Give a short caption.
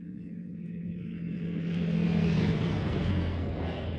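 A motor vehicle drives past.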